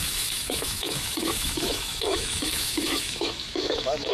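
Papaya sautéing in hot oil in a pan, sizzling steadily, while a ladle stirs it with irregular scrapes and knocks against the pan about three times a second.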